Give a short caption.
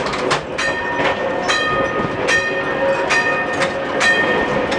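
Vintage electric streetcar (New Orleans Public Service car 832) running on track, heard from inside the car.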